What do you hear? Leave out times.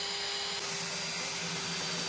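Electric diamond core drill running steadily with a water-cooled core bit, cutting a core sample out of a concrete pier.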